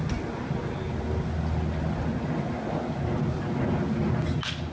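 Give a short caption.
Wooden baseball bat hitting a pitched ball.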